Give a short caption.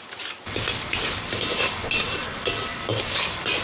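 Wooden spatula stirring and scraping semolina as it roasts in ghee in a wide brass pan.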